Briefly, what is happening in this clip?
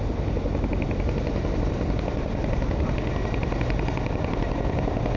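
Boeing CH-47 Chinook tandem-rotor helicopter's rotors and engines running, a steady, loud noise.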